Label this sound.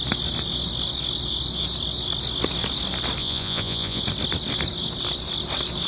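cricket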